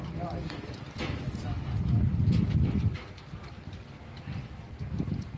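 Indistinct people's voices, with a low rumble that swells and is loudest between about one and a half and three seconds in.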